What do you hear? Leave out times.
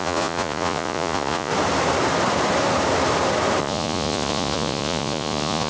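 Rushing water of the Rivelin River, a steady even noise.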